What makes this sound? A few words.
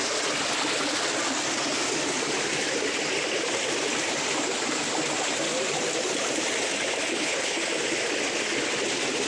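stream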